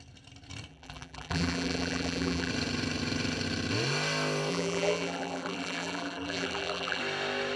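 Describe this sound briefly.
Drag cars' engines revving in stages.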